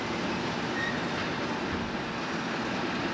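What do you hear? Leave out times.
A consist of red diesel-electric locomotives running with a steady mechanical rumble and no distinct knocks or horn.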